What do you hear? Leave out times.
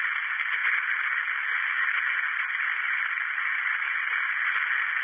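Radio static: a steady hiss of white noise from a radio tuned off-station, thin and without bass as through a small speaker.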